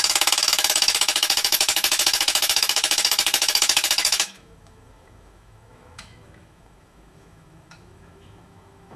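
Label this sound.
hammer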